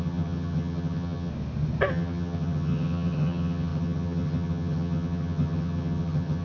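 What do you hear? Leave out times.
Night-time marsh ambience.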